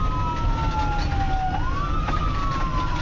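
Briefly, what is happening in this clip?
Fire engine sirens wailing: two tones slowly rising and falling and crossing each other.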